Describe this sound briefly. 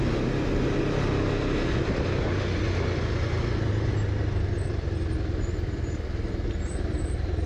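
Bajaj Pulsar 220F single-cylinder motorcycle engine running on the move, with a steady rushing noise underneath.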